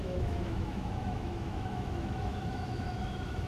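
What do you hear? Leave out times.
Bombardier T1 subway car running, heard from inside.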